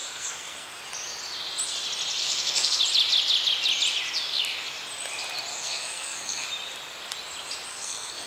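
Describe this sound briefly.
Several songbirds calling and chirping over a soft outdoor hush.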